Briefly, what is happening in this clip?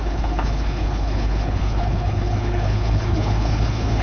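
Cat crawler excavator's diesel engine running steadily as it digs sand, with a couple of sharp metallic clanks.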